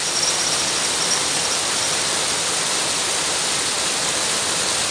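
Steady rushing of flowing water, an even hiss that holds level throughout.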